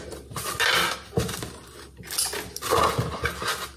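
Pieces of a broken glass vial and a small metal tin clinking and rattling as they are handled, in several short bursts about a second apart, the sharpest near the end.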